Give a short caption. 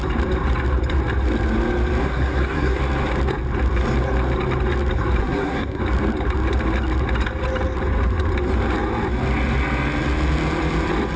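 XY 1100R buggy's engine running hard, its revs rising and falling continuously as it races along a dirt trail. It is heard onboard over a heavy low rumble of wind and bumps from the rough track.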